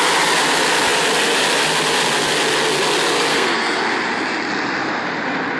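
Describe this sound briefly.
A pack of big-block modified dirt-track race cars racing together, the combined din of many large V8 engines at speed.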